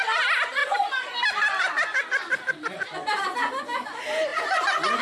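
A group of children laughing and chattering.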